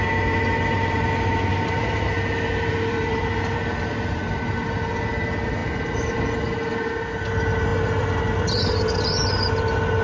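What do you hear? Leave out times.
Tractor and Dewulf Certa 40 combination potato planter with built-in tiller running steadily under working load, a continuous mechanical hum with a steady whine.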